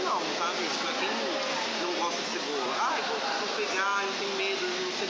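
Indistinct voices talking over a steady background noise.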